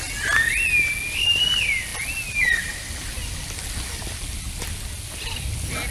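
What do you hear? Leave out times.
Small waves washing gently onto a sandy beach, with a bird calling.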